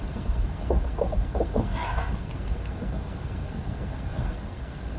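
Light knocks and taps of a wood-mounted rubber stamp being pressed down by hand onto paper on a table, with a quick cluster of four or five about a second in.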